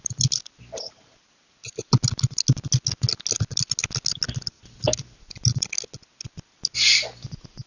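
Typing on a computer keyboard: quick, irregular key clicks that pause for about a second early on and then run on steadily.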